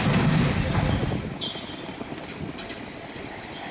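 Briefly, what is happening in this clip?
Street traffic: a motor vehicle passing close by with a loud low rumble.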